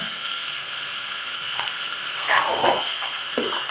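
A few faint dog yelps in the second half, over a steady hiss.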